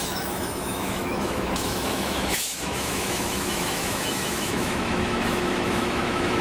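City transit buses at a curbside stop: a New Flyer C40LF bus pulling in with engine and road noise under street traffic, then a steady low engine hum from the buses idling at the stop, which settles in about halfway through.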